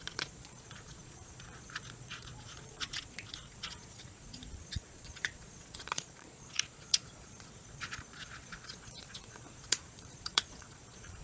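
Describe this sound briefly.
A cat chewing dry kibble.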